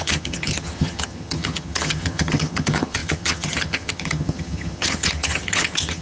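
Stickerless 3x3 Rubik's cube being turned by hand: a faint, quick run of irregular plastic clicks and clacks as the layers are twisted through a move sequence.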